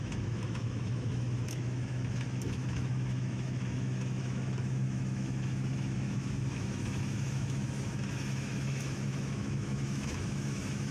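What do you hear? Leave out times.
Loaded truck's engine running steadily as it drives over a dirt road.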